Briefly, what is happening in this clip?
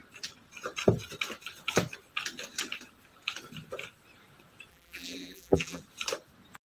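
A cat pawing and scrabbling among books and papers: scattered light taps, clicks and paper rustles.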